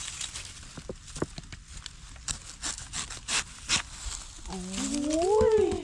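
Dry bamboo leaf litter and a freshly cut bamboo shoot being handled, giving scattered crackles and clicks. Near the end, a person gives one drawn-out vocal exclamation that rises and then falls in pitch; it is the loudest sound.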